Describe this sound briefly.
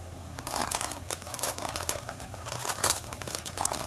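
Long fingernails scratching and tapping on a cellophane-wrapped cardboard tea box, the wrapping crinkling under many quick, irregular strokes.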